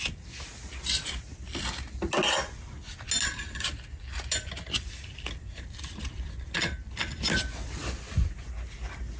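Irregular light metallic clicks and clinks of transmission clutch plates and parts being handled, with a short rattle about two and a half seconds in and a couple of clinks that ring briefly.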